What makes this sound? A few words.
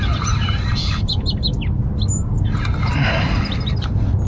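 bird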